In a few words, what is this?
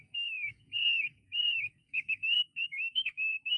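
songbird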